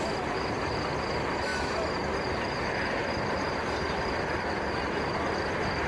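Crickets chirping in a steady, evenly pulsing trill over a constant low hum of city noise.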